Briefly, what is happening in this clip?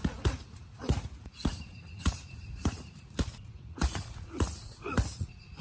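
Gloved punches landing on a hanging heavy bag in quick, irregular combinations.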